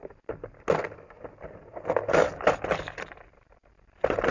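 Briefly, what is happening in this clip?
Fishing tackle being handled close by: a plastic lure box clicking and knocking, and a backpack with plastic bags inside rustling, in irregular bursts with short pauses between them.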